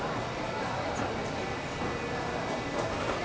Walking in the traditional market, Traffic Sound
Zoom H4n +Rode NT4